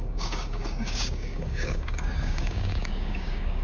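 Cabin noise inside a moving minivan: a steady low rumble of engine and tyres on the road.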